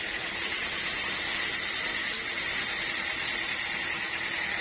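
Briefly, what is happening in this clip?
Band sawmill running, its blade cutting through a teak log: a steady machine noise with a steady high whine over it.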